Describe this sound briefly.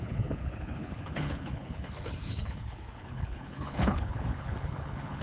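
Peterbilt 320 automated side-loader garbage truck, its compressed-natural-gas engine running, with repeated sharp clanks and knocks from the lift arm and carts.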